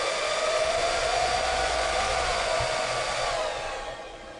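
Loud steady rushing of a cooling fan on the test bench running while the amplifier is driven into a 1-ohm load, its pitch rising slightly and then winding down about three and a half seconds in as the test ends.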